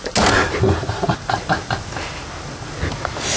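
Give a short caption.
A spatula tapping and scraping at a uPVC window's lever handle: a string of small clicks and knocks.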